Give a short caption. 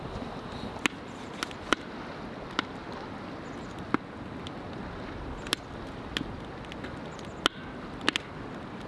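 Split wooden kindling catching and crackling in a fire pit.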